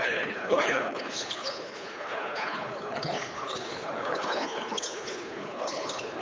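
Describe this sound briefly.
Live basketball gym sound: many overlapping voices of the crowd and players echoing in a large hall, with a basketball bouncing on the hardwood floor from time to time.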